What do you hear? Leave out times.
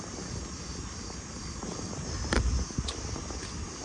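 Insects chirring steadily in the background over a low rumble, with a few sharp clicks or snaps.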